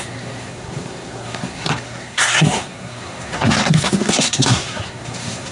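Tabby-and-white domestic cat hissing at a cat-teaser toy in play, a threat hiss: one ending at the very start, another about two seconds in, and a rough flurry of hissing around four seconds as the cat jumps up.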